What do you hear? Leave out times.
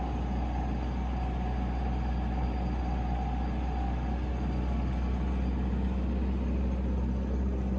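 Compact tractor engine running steadily while the tractor drives.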